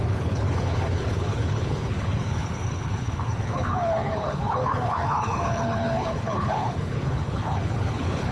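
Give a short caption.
Steady low rumble of motorbike street traffic under the chatter of a crowd.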